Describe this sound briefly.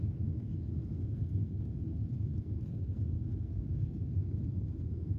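Airliner cabin noise in flight: a loud, steady low rumble of jet engines and rushing air, unchanging throughout.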